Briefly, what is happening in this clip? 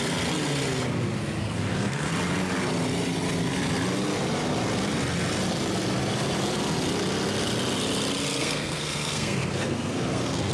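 Several demolition derby cars' engines revving up and down in long repeated rises and falls.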